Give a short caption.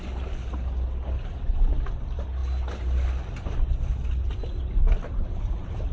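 A boat engine running with a steady low rumble, with wind buffeting the microphone and occasional knocks.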